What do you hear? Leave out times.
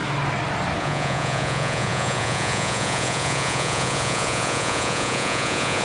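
Electric dust-extraction blower for a sandblasting booth switched on and running.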